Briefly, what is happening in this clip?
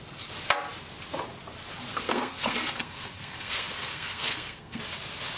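Plastic wrap and a plastic bag crinkling and rustling in irregular bursts as they are pulled off a new toaster oven, with foam packing pieces rubbing and a few sharp knocks.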